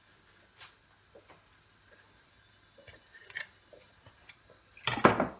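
A spoon clicking and clinking against a container as ghee is scooped out by the spoonful, with a louder scrape lasting about half a second near the end.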